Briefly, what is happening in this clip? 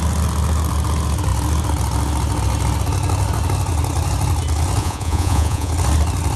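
Grave Digger monster truck's supercharged V8 running at low, steady revs as the truck creeps forward.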